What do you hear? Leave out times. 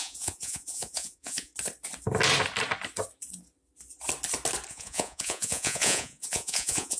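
A deck of tarot cards being shuffled by hand: a quick, uneven run of light card clicks and flicks.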